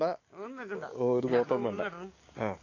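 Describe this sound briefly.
A man talking in bursts, over a steady high-pitched drone of insects.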